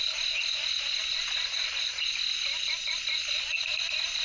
顏氏牧場, 桃米里, Taiwan - Frogs chirping and Insect sounds
Frog sounds, Insect sounds